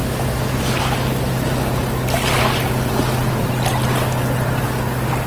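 Small waves lapping softly at the lake shore, a few gentle washes over a steady low hum.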